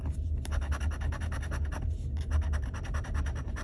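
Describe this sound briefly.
A metal scratcher tool scraping the latex coating off a lottery scratch-off ticket in quick repeated strokes.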